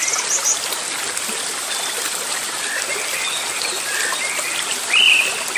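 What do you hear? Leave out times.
Small rocky mountain stream running steadily over stones.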